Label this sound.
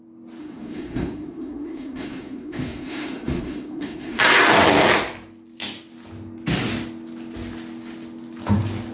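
packing tape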